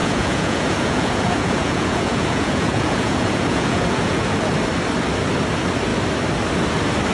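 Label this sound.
floodwater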